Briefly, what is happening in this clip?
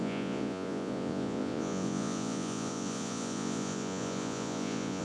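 Metal-cutting band saw cutting through a bundle of steel rebar under flowing coolant.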